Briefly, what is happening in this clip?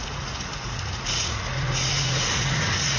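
Flame of an Eutalloy oxy-fuel powder-spray torch hissing and crackling as it plays on the glowing end of a steel shaft, building up the worn surface.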